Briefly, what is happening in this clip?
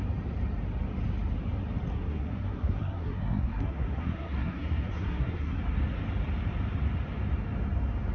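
Electric passenger train heard from inside the carriage, running with a steady low rumble as it pulls away.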